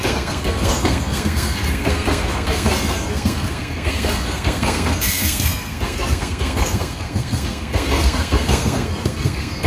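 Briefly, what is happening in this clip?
Container flat wagons of a freight train rolling past at close range: a steady low rumble with the wheels knocking over the rail joints again and again.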